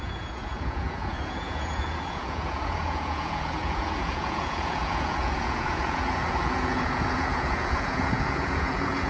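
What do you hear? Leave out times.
Network Rail Windhoff multi-purpose vehicle DR98008 passing close by, its diesel engine running with wheels rumbling on the rails, growing gradually louder.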